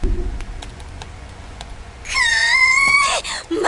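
A single high, drawn-out wail lasting about a second, rising slightly in pitch, from the anime episode's audio, with a voice starting just after it.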